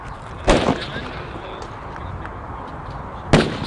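Two sniper rifle shots, sharp cracks about three seconds apart, the first about a second in and the second near the end.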